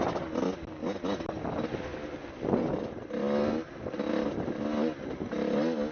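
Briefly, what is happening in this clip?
Suzuki RM85L's 85cc two-stroke single-cylinder engine revving up and down again and again while the motocross bike is ridden, its pitch climbing through each gear and dropping back.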